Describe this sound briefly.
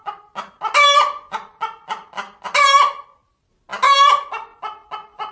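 A hen cackling: a run of short clucks builds into one long, loud squawk.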